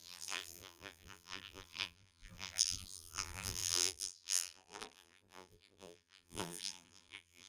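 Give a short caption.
Close-miked eating sounds: irregular wet chewing and crunching of spicy fried rice with chopped octopus and abalone.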